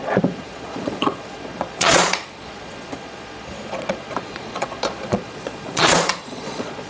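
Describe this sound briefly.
Wooden mallet tapping the joints of a pine drawer box in quick flurries of knocks.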